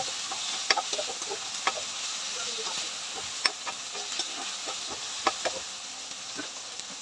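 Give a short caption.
Water splashing, with scattered knocks and clatter and two loud sharp knocks.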